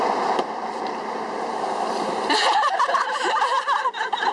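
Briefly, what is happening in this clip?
Steady rushing noise of a passenger train standing at the platform.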